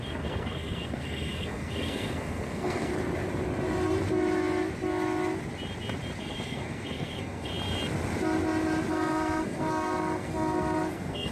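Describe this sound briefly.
A diesel locomotive and its train passing close by, with a steady running rumble.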